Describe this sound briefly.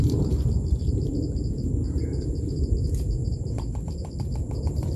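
Hand coffee grinder grinding beans.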